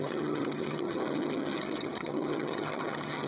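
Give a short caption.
Storm-driven rain hitting a car's windows and body, heard from inside the car: a steady rushing buffet of wind with a dense patter of drop ticks.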